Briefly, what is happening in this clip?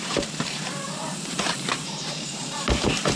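Hard plastic crates knocking and scraping as one is lowered over another.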